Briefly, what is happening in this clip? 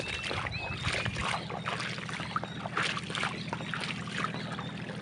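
Steady low drone of a boat engine running throughout.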